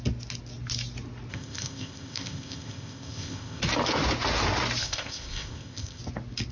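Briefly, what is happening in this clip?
Fingernails picking and peeling the paper release backings off small foam adhesive dimensionals: faint scattered clicks and scratches.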